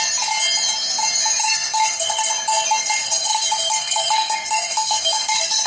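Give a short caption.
Many cowbells on grazing cattle clanking continuously and unevenly as the cows move.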